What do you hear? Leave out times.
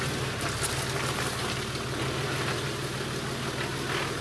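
Four-wheel-drive vehicle driving along a rough dirt bush track, its engine running steadily under the jolting of the body.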